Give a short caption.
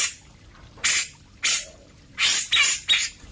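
Grey-cheeked bulbul (cucak jenggot) singing vigorously: quick bursts of short, loud notes separated by brief pauses.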